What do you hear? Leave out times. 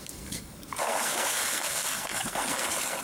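A hooked wels catfish thrashing and splashing at the surface beside a boat.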